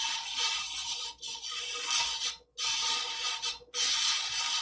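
Gray dressing brick scraping against the spinning standard sharpening wheel of a Twice as Sharp scissor sharpener, cleaning a wheel that is loaded up with metal, over the steady hum of the machine. The scraping breaks off sharply twice, once about two and a half seconds in and again near four seconds.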